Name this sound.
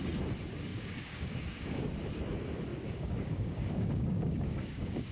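steam locomotive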